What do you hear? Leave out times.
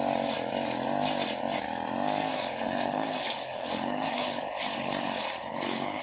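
Brush cutter's small petrol engine running at high speed while cutting weeds and grass.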